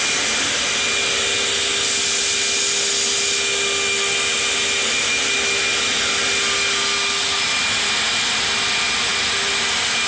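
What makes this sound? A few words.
CNC router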